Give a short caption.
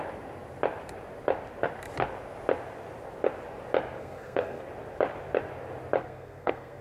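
Neighbourhood consumer fireworks going off in a long run of sharp bangs that echo.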